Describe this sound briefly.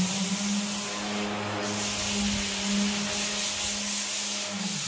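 Corded electric power tool abrading the concrete render around a window opening: a steady motor whine over a gritty scraping hiss.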